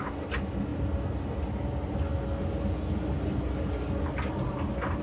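Cat 308 mini excavator running steadily: a diesel rumble with a steady hydraulic hum, with a few light knocks near the start and again about four and a half seconds in.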